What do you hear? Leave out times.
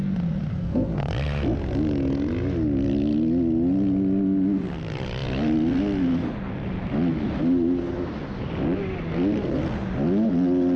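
Dirt bike engine heard from on board the bike, revving up and dropping off over and over as the rider works the throttle through the track, with air rushing over the microphone.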